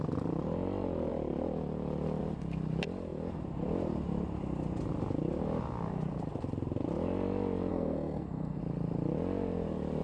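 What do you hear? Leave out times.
Off-road motorcycle engine revving up and down over and over as the rider works the throttle on a climbing dirt trail, heard close from a helmet-mounted camera.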